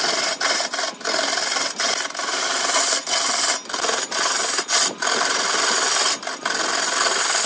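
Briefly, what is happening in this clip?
Turning tool cutting into a large log spinning on a wood lathe: a loud, continuous rough scraping, broken by rapid irregular ticks as the edge meets the uneven wood.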